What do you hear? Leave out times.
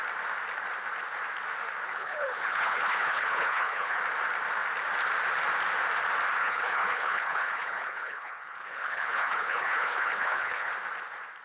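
Audience applauding.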